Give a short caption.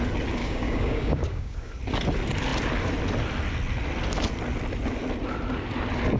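Wind buffeting the microphone of a camera riding on a Giant Trance 2 mountain bike, mixed with tyre noise on the dirt trail and sharp rattles and clicks as the bike goes over bumps.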